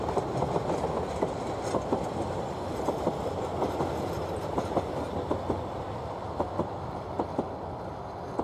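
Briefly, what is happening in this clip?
Narrow-gauge railway coaches rolling past, their wheels clicking over the rail joints in quick pairs, the sound slowly fading as the train moves away.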